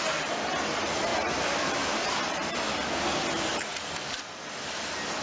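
Single-needle industrial lockstitch sewing machine running as fabric is stitched around a template, under a steady hiss of noise. The sound drops briefly about four seconds in, as the work is turned at a corner.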